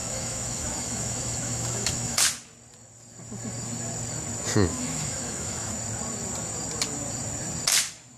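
Two sharp BB gun shots, about five and a half seconds apart, with a fainter click between them. Insects keep up a steady high drone underneath.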